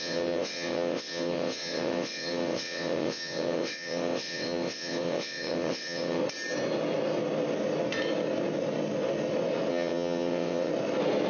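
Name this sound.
hammer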